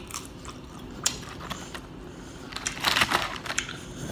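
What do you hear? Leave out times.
Close-up chewing and biting of fried fast food.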